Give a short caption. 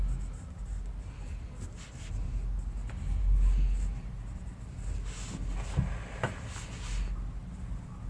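Pencil scratching on paper in short sketching strokes, faint.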